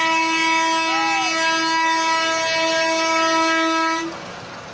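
A vehicle horn held in one long steady blast of about four seconds, cutting off sharply.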